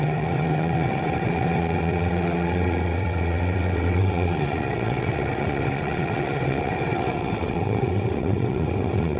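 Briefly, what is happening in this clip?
Turbocharged Lada engine converted from petrol to diesel, running steadily as the car drives, with a diesel rattle.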